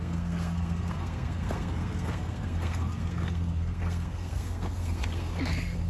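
Chevrolet Silverado 5.3-litre V8 idling steadily, with a few faint clicks and a brief rustle near the end.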